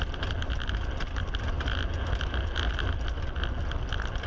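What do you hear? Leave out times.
A faired human-powered racing vehicle running at speed, heard from inside its enclosed shell: a steady low rumble of the tyres and body on the road, with frequent small ticks and rattles.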